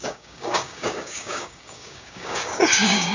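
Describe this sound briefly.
Two dogs digging with their paws in an iDig dig toy: irregular scratching and rustling of the fabric flaps, with clicks against the plastic bowl.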